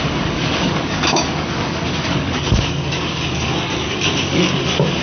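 A hand kneading soft, sticky maida and yeast dough in a glass bowl: squelching and pressing, with about four short thumps as the dough is worked, the loudest a little before the middle.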